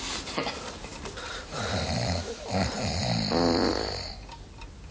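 A sleeping boy snoring, with a few snores in a row in the middle.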